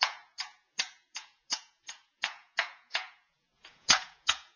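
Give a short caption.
A toddler pounding the pegs of a toy pound-a-peg bench with a wooden mallet.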